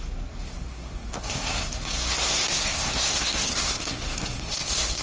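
Thin plastic record sleeve crinkling and rustling as a vinyl LP is handled and slid into it, starting about one and a half seconds in with small clicks, loudest around the middle.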